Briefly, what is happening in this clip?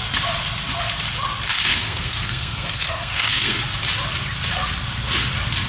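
Dry sugarcane stalks and leaves rustling and crackling as cane is pulled and cut by hand.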